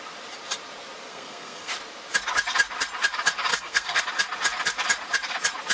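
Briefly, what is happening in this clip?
Blacksmith's hammer striking steel on the horn of an anvil, shaping a forged calla lily, with a ringing clang on each blow. The blows come in runs of quick, light strikes.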